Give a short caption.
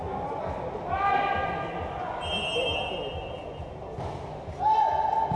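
Volleyball being played in a large hall: repeated hits of hands on the ball and players calling and shouting.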